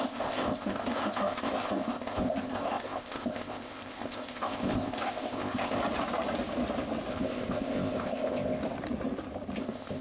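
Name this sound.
rocks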